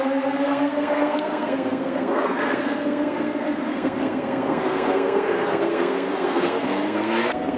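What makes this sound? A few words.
motorcycle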